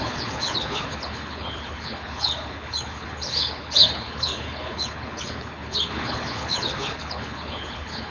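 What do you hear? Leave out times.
Small birds chirping: many short, high chirps in quick succession, two of them louder, over a low steady hum.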